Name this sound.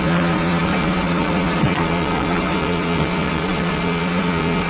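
mains hum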